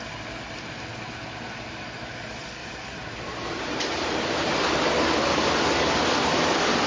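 Combilift four-way forklift running steadily as it drives with a load, a low hum with steady tones. About halfway through, a louder, even rushing noise takes over and holds.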